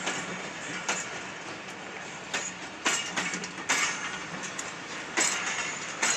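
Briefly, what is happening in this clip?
Pakistan Railways passenger coaches rolling slowly past, their wheels clicking and clacking over the rail joints in a running series of knocks over a low rumble.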